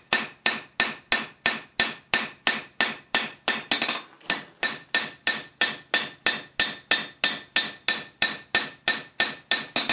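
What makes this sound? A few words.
hammer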